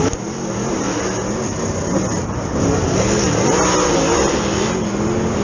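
Super late model dirt race car's V8 engine heard from inside the cockpit, its pitch rising and falling as the throttle comes on and off. The level drops just after the start and climbs back from about halfway.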